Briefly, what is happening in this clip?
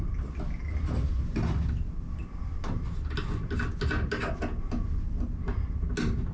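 Scattered light clicks and clinks of hands and a wrench working a fuel-line fitting at an electric fuel pump.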